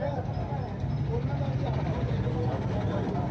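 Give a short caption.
Busy market street: several people talking close by, over motorcycle and auto-rickshaw engines running steadily underneath.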